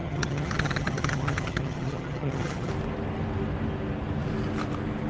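Steady low rumble of wind and surf, with a quick run of small clicks about half a second to one and a half seconds in as a soft-plastic swimbait is worked onto a jig head. A faint steady drone joins about two and a half seconds in.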